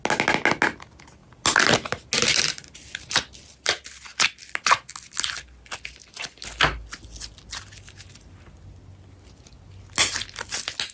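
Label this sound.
slime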